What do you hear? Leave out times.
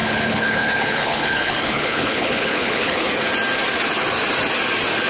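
Handheld hair dryer blowing steadily: a rush of air with a thin, high motor whine, drying a wet puppy's coat.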